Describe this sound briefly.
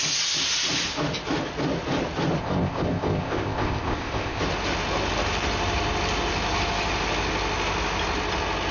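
Steam hissing loudly from a P8 steam locomotive.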